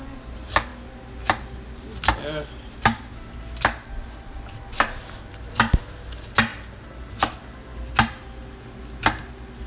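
Large kitchen knife slicing through a carrot onto a wooden cutting board: a sharp knock of the blade hitting the board with each cut, about fifteen cuts at an even, unhurried pace of a little more than one a second.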